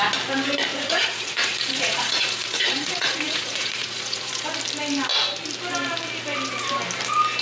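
Sliced garlic and onion sizzling in oil in an aluminium wok while a metal ladle stirs them, clicking and scraping against the pan many times.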